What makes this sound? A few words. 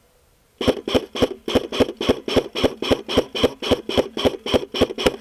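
airsoft gun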